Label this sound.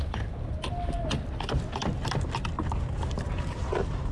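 clatter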